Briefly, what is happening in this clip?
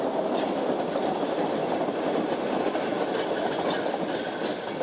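Narrow-gauge train carriages rolling past on the rails with steady wheel and rail noise, fading as the train moves away.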